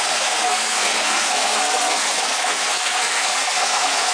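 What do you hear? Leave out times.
Heavy thunderstorm rain pouring down steadily, a dense even hiss of a downpour, with a steady hum running underneath.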